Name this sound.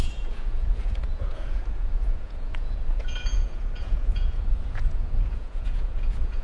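metal strap hardware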